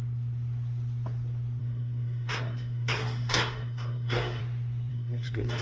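A steady low machine hum, with a run of short knocks and rustles from about two and a half seconds in to near the end.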